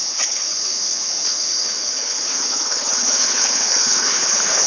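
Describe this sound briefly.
A steady, high-pitched insect chorus that swells and eases slowly.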